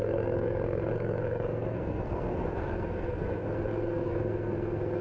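Harley-Davidson Sportster's V-twin engine running at a steady cruise, its pitch holding even.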